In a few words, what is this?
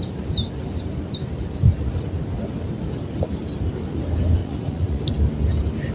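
bird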